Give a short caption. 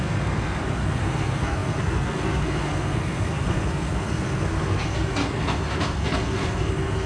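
Steady, loud hum and rush of running machinery, heaviest in the low end.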